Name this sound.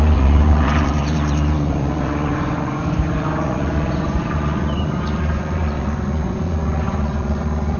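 engine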